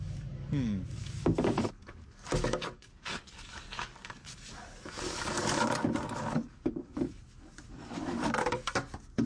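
A plastic oil drain pan and a plastic milk crate being handled and set in place under a truck: a series of knocks and clatters, with a longer scraping stretch about five and a half seconds in.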